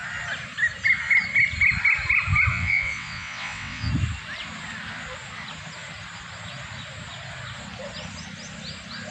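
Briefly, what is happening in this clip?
Outdoor birdsong: birds chirping and whistling throughout.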